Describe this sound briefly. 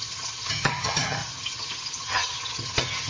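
Diced zucchini and red bell pepper sizzling in hot oil in a stainless steel pot.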